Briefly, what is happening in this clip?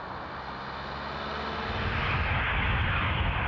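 A Bombardier Dash 8 Q400 turboprop droning on approach with a steady propeller hum.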